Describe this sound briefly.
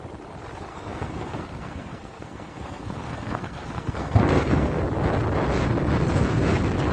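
Wind buffeting the microphone over breaking surf.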